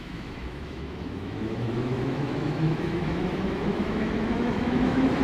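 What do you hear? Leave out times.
Metro train pulling out of a station.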